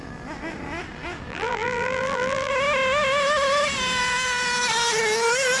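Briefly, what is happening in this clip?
LRP .32 (5.2 cc) two-stroke nitro engine in a 1/8-scale Serpent Cobra SR8X buggy running at full throttle in long pulls.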